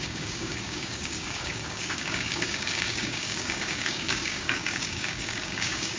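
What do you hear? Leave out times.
Steady rain: an even hiss of falling rain with a dense, fine patter of drops.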